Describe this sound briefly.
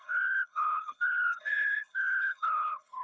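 A person whistling a slow tune.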